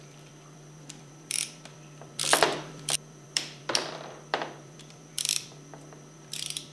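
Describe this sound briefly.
Ratchet and torque wrench tightening the allen head bolts on a Hypro 2400 Series plunger pump's brass head to 170 inch-pounds: sharp metallic clicks, irregularly spaced, some in quick pairs and clusters.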